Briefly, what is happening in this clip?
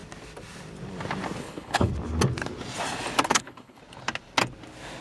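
Starter motor of a 1991 Ford Escort 1.4 CVH straining to crank the engine in hard frost, broken by several sharp clicks; the engine does not catch. The owner puts it down to a faulty starter rather than a cold-start problem.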